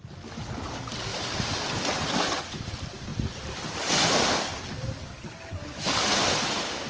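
Water washing in three slow swells, with wind blowing on the microphone.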